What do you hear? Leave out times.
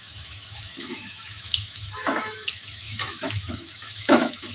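Potato pakoras deep-frying in hot oil: a steady sizzle.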